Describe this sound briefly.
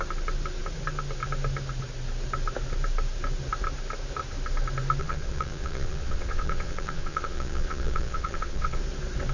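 A 4x4's engine running at low revs as it crawls along a rough, rutted track, its pitch lifting briefly a few times, with fast light rattling and clicking from the vehicle throughout.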